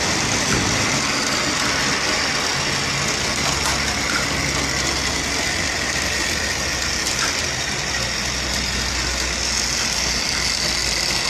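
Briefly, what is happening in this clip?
Model streetcars running on a layout under DCC control: small electric motors whining steadily, with a crackly hiss from wheels and trolley poles on track and wire, and scattered sharp clicks.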